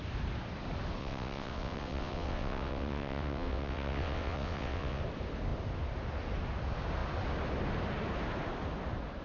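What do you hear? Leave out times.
Small ocean waves breaking and washing up the sand.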